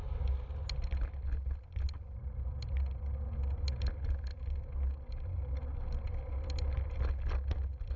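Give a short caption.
Steady wind rumble on a GoPro's microphone as a road bike rolls along an asphalt bike path.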